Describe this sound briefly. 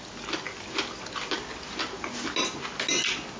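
A fork and spoon clicking and scraping against a plate as noodles are twirled: scattered light clicks.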